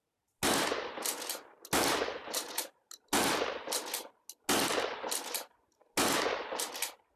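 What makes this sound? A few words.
shotgun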